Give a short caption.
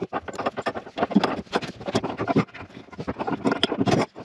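Hand tools working loose the water supply line connections under a kitchen sink: a quick, irregular run of metal clicks, clinks and scrapes.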